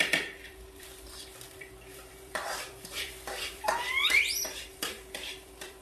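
Metal spatula scraping and clinking against a steel wok while stir-frying rice with diced vegetables, in uneven strokes, with a brief rising squeak about three and a half seconds in.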